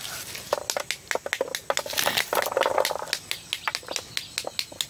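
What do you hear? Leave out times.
Sharp knocks and taps as a pomegranate is cut with a knife and worked apart on a wooden board over a steel plate.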